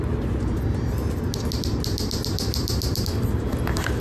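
A quick, even run of about a dozen small ratchet-like clicks, around eight a second, starting about one and a half seconds in and stopping under two seconds later. It comes from small cosmetic items being handled while a makeup pouch is packed.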